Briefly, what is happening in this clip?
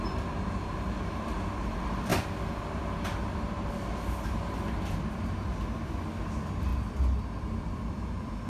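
Tram running between stops, heard from inside the car.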